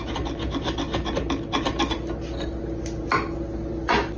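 A hand rubbing and brushing over a red oak workpiece in light scratchy strokes, then two sharp wooden knocks a little under a second apart near the end as the pieces are picked up and handled.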